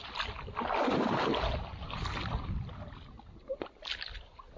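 Shallow marsh water sloshing and splashing, with reeds and grass rustling, as someone wades along the lagoon edge. The loudest splash comes about a second in, and a few sharp clicks follow near the end.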